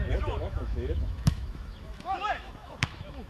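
Two sharp kicks of a football, about a second and a half apart, amid shouting from players and spectators at an open-air match. The shouting swells again near the end.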